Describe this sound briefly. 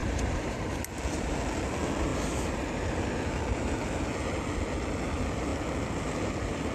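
Food sizzling and crackling in a frying pan on a camping stove, with wind rumbling on the microphone.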